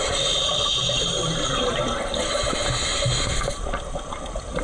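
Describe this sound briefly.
Scuba diver breathing through a regulator, recorded underwater.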